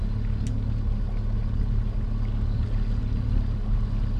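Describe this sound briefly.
Boat's Mercury outboard motor running steadily at trolling speed, a constant low hum with the wash of water and wind over it.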